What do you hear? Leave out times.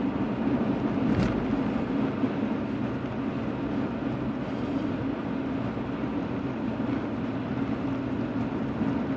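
Steady road and engine noise heard from inside a car's cabin while driving on a highway.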